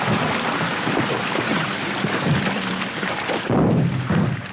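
Steady splashing hiss of water as two people scuffle on soaked pavement, with one heavy thud a little under four seconds in.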